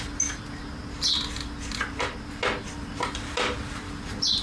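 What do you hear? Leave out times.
Sharp clicks and knocks as hands work the plastic housing, switch block and wiring of an opened tub vacuum cleaner. A few short high chirps come in now and then.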